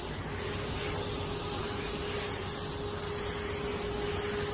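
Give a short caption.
Paint spray gun hissing steadily as clear coat is sprayed onto a motorcycle fuel tank.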